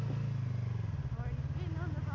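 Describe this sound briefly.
Yamaha YZF-R3's parallel-twin engine running steadily at low road speed on gravel.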